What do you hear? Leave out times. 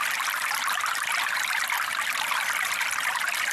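Gentle stream of water flowing steadily, a continuous rushing trickle with no breaks.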